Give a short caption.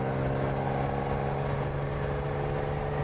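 Yamaha MT-09's three-cylinder engine running at road speed, ridden on the open road.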